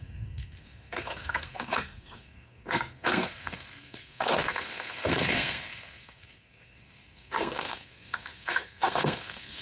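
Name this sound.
harvesting pole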